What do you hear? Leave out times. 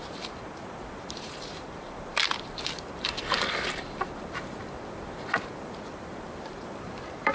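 Dry wooden poles knocking and scraping against each other and against wooden stakes as they are stacked into a log fire-reflector wall, with irregular sharp wooden clacks.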